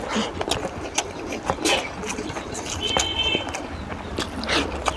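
Wet chewing and mouth clicks of a person eating rice and mutton fat curry by hand, many short sharp clicks and smacks in quick, irregular succession.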